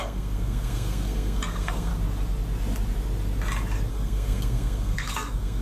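A spoon scooping fresh cream out of a small ceramic bowl and dropping it onto mashed potato, with a few short scrapes and light taps against the bowls, over a steady low hum.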